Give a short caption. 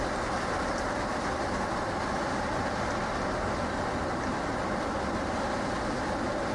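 Rough ocean surf stirred up by a storm out at sea, waves breaking and washing ashore in a loud, steady wash without pause.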